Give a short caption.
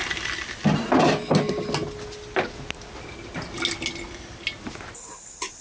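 Metal hand press and aluminium basin clinking and knocking as pomegranate seeds are scooped and pressed, with wet sounds of seeds and juice.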